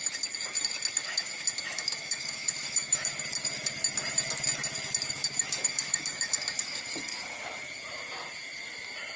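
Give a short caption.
Young puppies suckling at their mother.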